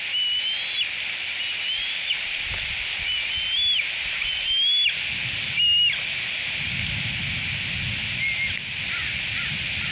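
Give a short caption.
Bald eaglet food-begging.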